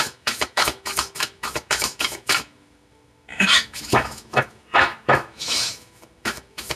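A tarot deck being shuffled by hand: quick runs of cards snapping and slapping against each other, about five a second. It pauses about two and a half seconds in, then comes back louder in the middle with a short hiss, and picks up again lightly near the end.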